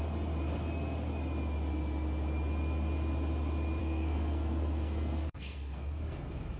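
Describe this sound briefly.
Mantis front-loader garbage truck's engine idling.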